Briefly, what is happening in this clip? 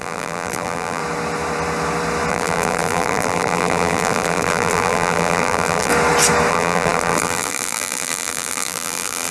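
Small metal lathe and a die grinder running.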